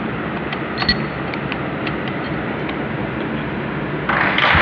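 Small metal clicks and taps as an Allen key and bolts are handled on a lathe cross slide, with one sharper click about a second in and a louder scrape, half a second long, around four and a half seconds in, over a steady background hiss.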